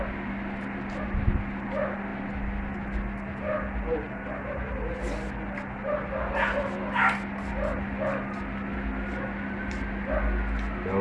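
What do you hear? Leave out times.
Close-up eating sounds: wet chewing and smacking of a mouthful of dumpling and salt mackerel rundown, with a fork scraping and clicking on a plate, as many short sharp clicks. A few brief hums and whine-like mouth sounds come in, and a steady low hum runs underneath.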